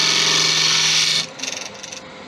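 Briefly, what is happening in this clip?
A Laguna 1836 wood lathe is running while a narrow parting tool cuts into the base of a spinning spalted beech vase, giving a steady scraping hiss over the lathe's hum.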